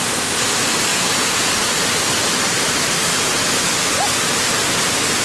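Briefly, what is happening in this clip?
Waterfall pouring steadily into a rock pool: a constant, loud, even rush of water.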